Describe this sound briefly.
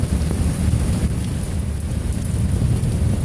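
Heavy thunderstorm: steady rain falling.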